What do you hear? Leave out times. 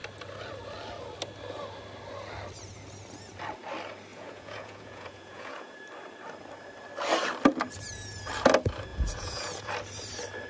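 MST scale RC crawler's electric motor and geared drivetrain whining and ticking as it crawls over wet rock.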